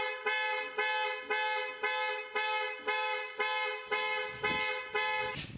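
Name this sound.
car horn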